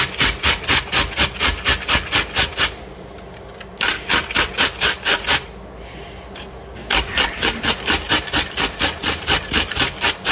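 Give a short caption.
Red onion being grated on a stainless-steel box grater.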